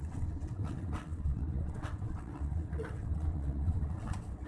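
Airbus A320-200 cabin noise on approach: a steady low rumble of engines and airflow, with irregular light knocks every half second or so.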